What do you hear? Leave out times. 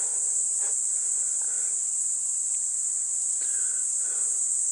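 Steady, high-pitched chorus of insects singing in the forest.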